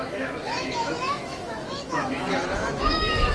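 Indistinct high-pitched children's voices calling and chattering over a background of crowd voices, with low rumbling thumps near the start and end.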